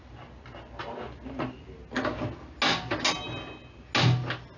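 Kitchen clatter as a plastic bottle of cooking oil is fetched: a few faint clicks, then three sharp knocks about halfway through and near the end. One knock is followed by a brief ringing tone.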